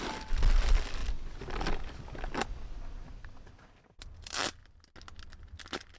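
Crinkling and tearing of handled material, in a run of short separate rustles.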